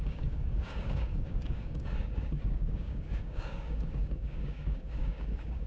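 Wind buffeting the GoPro's microphone as a mountain bike is ridden at speed, with a deep steady rumble and short irregular rattles and crunches from the bike and its tyres on the trail.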